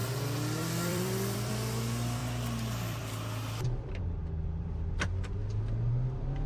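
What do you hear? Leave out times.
Hyundai i20's 1.2-litre four-cylinder petrol engine under hard acceleration, its pitch climbing in long rising sweeps and dropping back at each gear change.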